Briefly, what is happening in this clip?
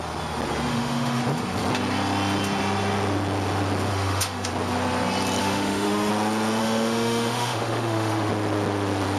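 BMW E34 race car's engine heard from inside the stripped cabin, pulling hard through the gears.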